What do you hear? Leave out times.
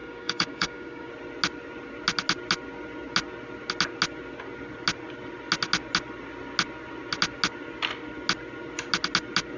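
Repeated sharp clicks of a Samsung monitor's front-panel buttons, pressed in quick runs of two or three, stepping the Hue setting up and down in the on-screen menu. A steady low hum runs underneath.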